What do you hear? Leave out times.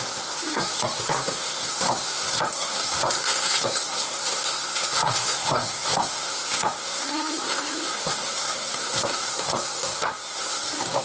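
Minced beef frying in a pan with a steady sizzle, a spatula clacking and scraping against the pan as it is stirred.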